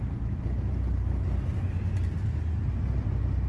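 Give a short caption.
Auto-rickshaw's small engine running steadily with road noise, heard from the passenger cabin as it rides through city traffic: a constant low drone with no pauses.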